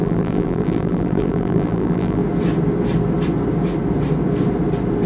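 Paintbrush stroking back and forth on watercolor paper, about two to three strokes a second, faint over a steady low hum.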